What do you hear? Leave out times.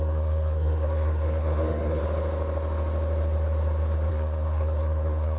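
Narrowboat engine running steadily: a deep, even hum with a steady higher tone above it.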